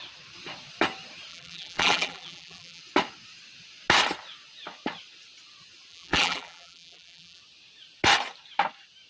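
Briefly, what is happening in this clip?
Hammer blows on the steel handlebar frame of a Quick E85 hand tractor, straightening a part bent when the tractor rolled over.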